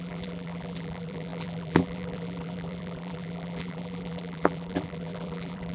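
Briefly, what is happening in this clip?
Fresh green beans snapped in two by hand.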